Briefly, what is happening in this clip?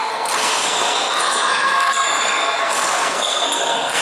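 Badminton doubles rally: rackets strike the shuttlecock several times.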